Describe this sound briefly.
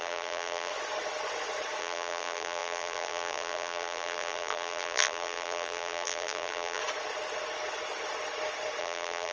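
Scrubbing and scraping on a stainless-steel wok range.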